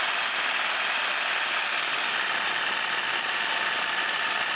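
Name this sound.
jigsaw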